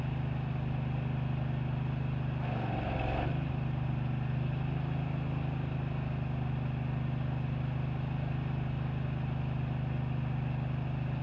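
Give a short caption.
An engine running steadily with an even low drone.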